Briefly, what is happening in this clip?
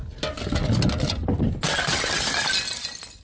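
Glass bottles smashing on a hard floor.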